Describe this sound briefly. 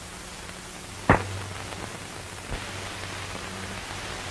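Horses galloping.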